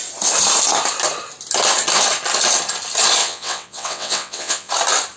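Handling noise: a plastic bag crinkling and small hard objects clattering in irregular bursts as tackle is rummaged through and unpacked.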